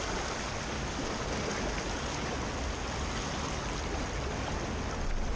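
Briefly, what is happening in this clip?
Small waves washing on a beach, a steady hiss of surf.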